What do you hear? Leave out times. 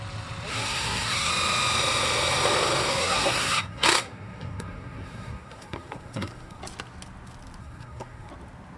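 Power drill cutting a hole through a plywood ceiling panel.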